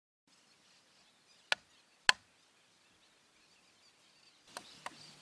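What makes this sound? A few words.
knock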